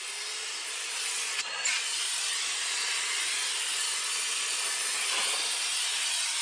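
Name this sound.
vacuum cleaner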